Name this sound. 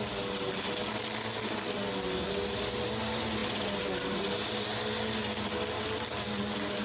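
vacuum cleaner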